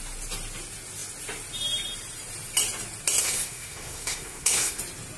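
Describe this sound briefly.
Metal spatula stirring and scraping onion-tomato masala around a metal wok, with clanks against the pan over a low sizzle as the masala fries down.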